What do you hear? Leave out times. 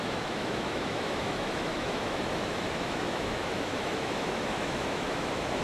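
Steady rushing noise of surf.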